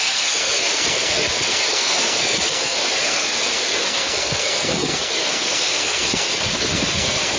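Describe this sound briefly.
Strong wind rushing through coconut palm fronds and leafy treetops, a steady rustling hiss.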